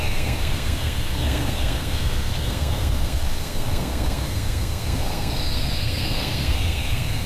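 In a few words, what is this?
turkey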